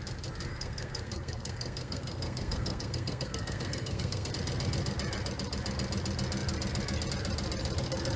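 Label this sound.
electric outboard motor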